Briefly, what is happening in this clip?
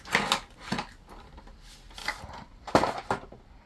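Short scraping and rustling handling noises of RC LiPo battery packs being unpacked.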